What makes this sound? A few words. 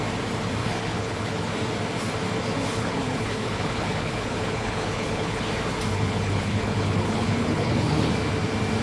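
machinery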